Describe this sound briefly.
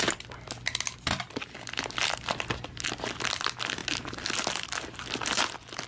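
Plastic poly mailer torn open by hand, its plastic crinkling and ripping in a dense, irregular run of crackles.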